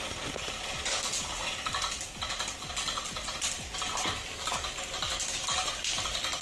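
Electric butterfly cat toy rattling and clicking irregularly as its small motor drives the feathered butterfly while a cat grabs and bites at it.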